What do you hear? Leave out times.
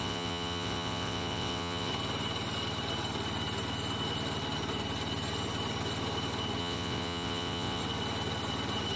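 An engine running steadily at constant speed, with a steady high whine over it.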